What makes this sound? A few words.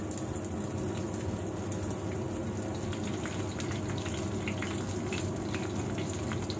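frying fish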